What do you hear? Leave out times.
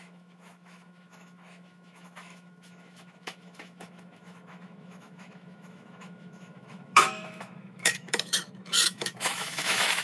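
Low steady hum with faint ticks.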